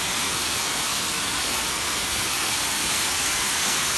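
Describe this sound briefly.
Steady rushing of a large waterfall, Wachirathan Falls, pouring over rock.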